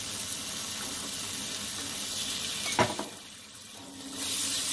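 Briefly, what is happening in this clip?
Chillies, garlic and spring onion sizzling in margarine in a wok over a low flame.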